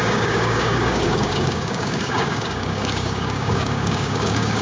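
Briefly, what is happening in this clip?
Safari vehicle's engine running as it drives, the engine note shifting up and down a few times.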